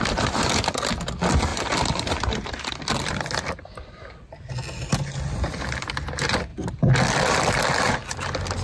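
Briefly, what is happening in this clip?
Clear plastic sheeting crinkling and rustling as it is handled, pulled and cut with a small blade. The sound is irregular and crackly, with two brief lulls.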